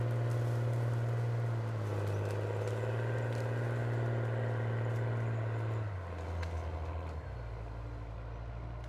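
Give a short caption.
Diesel engine of a forestry tractor working hard.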